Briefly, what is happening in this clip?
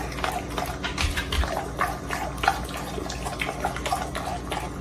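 Dog chewing a whole raw chicken, with wet smacking and many short, sharp crunches.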